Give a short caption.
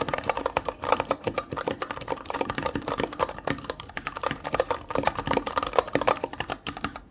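Fast typing on a KBDFans NIU Mini 40% ortholinear keyboard with Zealios 67g tactile switches and DSA PBT keycaps.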